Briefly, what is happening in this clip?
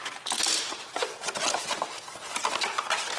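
Cardboard sleeve and plastic wrapping of an inner-tube package being torn open and pulled off by hand.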